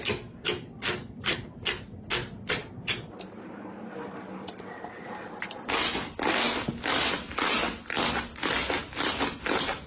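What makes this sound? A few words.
slime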